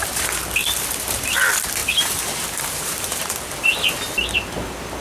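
Birds chirping a few short times over faint scuffing, clicking and leaf rustling from someone climbing a papaya tree.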